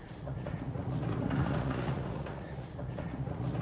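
A low rumble that swells up about a second in, eases, and swells again near the end.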